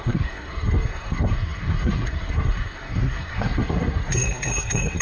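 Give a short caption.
Wind buffeting the microphone of a riding cyclist on a moving folding e-bike, a loud, rough, constantly fluctuating rumble.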